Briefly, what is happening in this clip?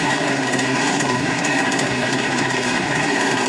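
OBR 57cc full-mod twin-cylinder two-stroke engine on a 1/5-scale RC buggy running steadily at idle.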